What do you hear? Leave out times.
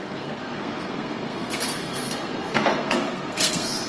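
Scattered clicks and light knocks of a camera tripod being handled as its horizontal arm is taken off and the centre column is set upright.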